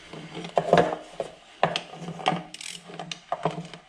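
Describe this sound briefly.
Ratchet wrench clicking in short, irregular runs as a torch-heated 1-inch pipe plug is turned into a plastic intake manifold. The plug is too hot: it melts the plastic and spins instead of cutting threads. A low steady hum sits underneath for much of the time.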